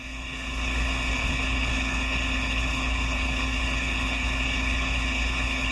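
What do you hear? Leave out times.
Misting system running steadily: a continuous mechanical hum with hiss as a wide-angle fog nozzle sprays non-stop.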